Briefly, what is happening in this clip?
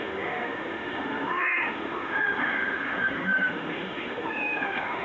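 Kittens mewing.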